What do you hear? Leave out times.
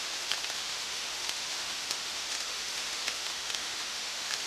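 Steady rain falling on forest foliage: an even hiss with many separate drops ticking on the leaves.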